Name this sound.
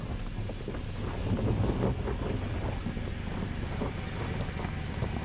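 car engine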